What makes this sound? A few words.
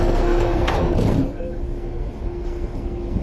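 train door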